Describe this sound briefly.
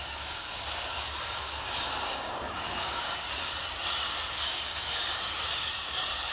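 Union Pacific Big Boy 4014, a 4-8-8-4 articulated steam locomotive, running at speed with steam hissing around its cylinders. It blends into a steady rush with wind and road noise from a car pacing it.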